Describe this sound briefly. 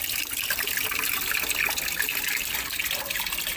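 Water pouring in a thin stream into a small garden pond, a steady splashing trickle.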